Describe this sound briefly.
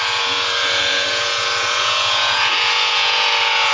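Small battery-powered high-pressure washer running, its electric pump motor giving a steady whine over the hiss of the water jet.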